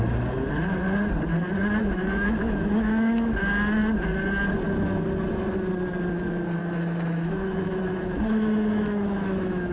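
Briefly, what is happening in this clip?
Racing kart engine heard on board, idling steadily.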